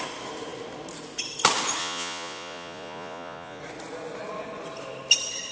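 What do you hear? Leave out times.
Badminton rally in a large indoor hall: repeated sharp racket strikes on the shuttlecock and footfalls, mixed with short high squeaks of court shoes on the floor.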